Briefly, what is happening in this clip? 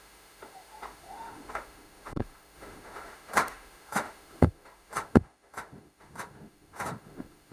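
Paintball markers firing single shots.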